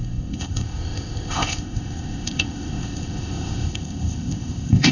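Handling sounds as a raw whole chicken is set into a stainless steel roasting tray: light clicks and a brief rustle over a low rumble, then a sharp double knock near the end.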